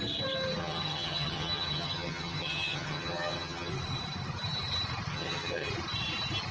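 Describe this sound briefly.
Busy city road traffic heard from a moving vehicle.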